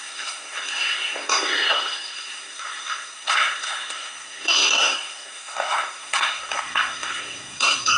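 Spoons clinking and scraping against a ceramic cup and bowls, spreading harissa and filling fried rolls. There are several separate strikes; the loudest, a little under four and a half seconds in and again near the end, ring briefly.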